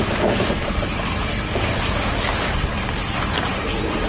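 Steady background hiss and low rumble, with a few faint clicks.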